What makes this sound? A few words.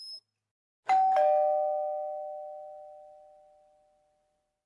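doorbell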